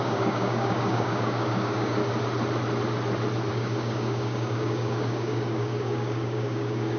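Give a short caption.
Brastemp top-loading washing machine spinning its basket on the spin cycle: a steady motor and drive hum with a constant tone.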